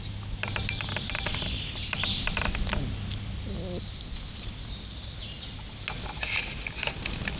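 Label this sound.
puppy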